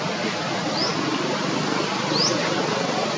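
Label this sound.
outdoor ambience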